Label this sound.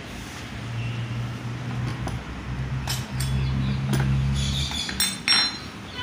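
background noise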